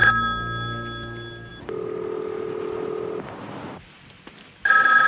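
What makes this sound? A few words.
telephone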